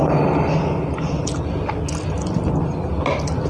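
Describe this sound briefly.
Wet squishing of rice and dal being mixed by hand on a steel plate, along with chewing.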